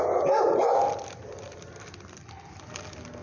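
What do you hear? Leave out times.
Dog barking in an animal-shelter kennel, in four bouts.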